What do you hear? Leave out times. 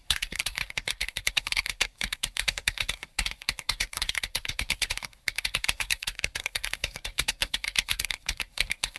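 Fast typing on a GAS67 mechanical keyboard with Akko CS Vintage White linear switches, PE foam and ABS doubleshot Cherry-profile keycaps. It gives a poppy, clacky sound: a dense stream of key clicks broken by a few short pauses.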